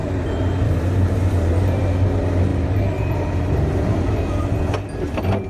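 Diesel engine of a Liebherr HS crawler crane working a dragline bucket, running with a steady low drone. A few sharp knocks about four and a half seconds in.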